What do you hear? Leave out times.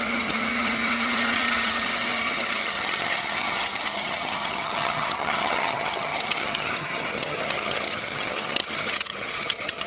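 A wooden model building burning and crackling under water spray, over the steady whine of the electric fan and pump motors on radio-controlled firefighting models.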